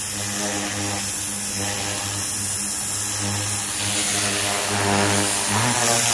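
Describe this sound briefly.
Promac M36 three-phase electric pressure washer running, a steady motor and pump hum under the hiss of its rotary-nozzle jet blasting moss off concrete.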